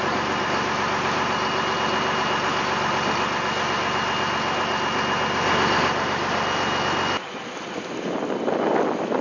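A charter fishing boat's engine running under way, a steady drone over the rush of its wake. About six and a half seconds in it cuts to wind buffeting the microphone over choppy water.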